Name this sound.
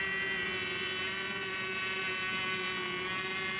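RC boat engine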